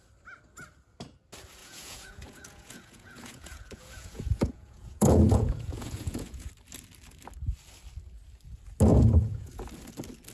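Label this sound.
ear corn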